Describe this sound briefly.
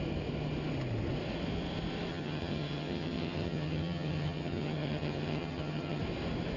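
Sport motorcycle engine running at cruising revs under heavy wind and road noise.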